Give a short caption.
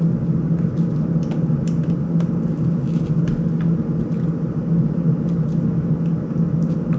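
Steady low hum with scattered light clicks and taps as small screws and the plastic prop guard of an FPV drone are handled and worked loose.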